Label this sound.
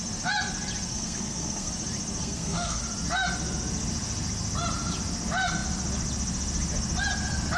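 animal call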